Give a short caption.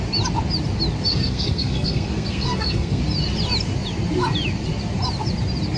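Chicks peeping over and over in short, falling chirps, with a hen clucking low among them. A steady low background rumble runs underneath.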